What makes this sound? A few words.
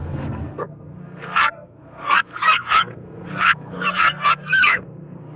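dog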